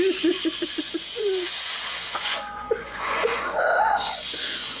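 Loud hissing breath forced out through the teeth by a man straining in an arm-wrestling match, with a quick run of short grunts in the first second and a half. The hiss breaks off for about a second midway, then comes again.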